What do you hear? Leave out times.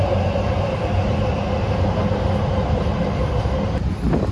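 Steady city traffic rumble.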